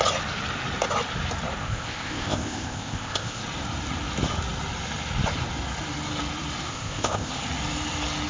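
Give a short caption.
Pot of food sizzling over a wood fire, with several scattered sharp clicks and knocks, likely from a utensil against the pot or the fire crackling. A steady low rumble runs underneath.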